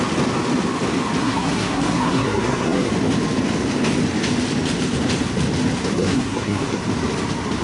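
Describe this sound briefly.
New York City Subway train running into the station and past close by.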